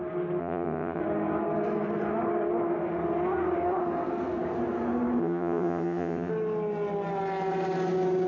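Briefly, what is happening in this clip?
Endurance race cars (GT cars and prototypes) running at high revs past the track, their engines holding a steady, high note.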